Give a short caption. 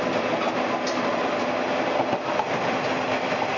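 Diesel railcar running along the line: a steady engine drone with the wheels clicking over the rail joints.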